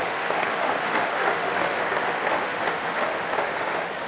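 Large audience applauding, many hands clapping together, easing off near the end.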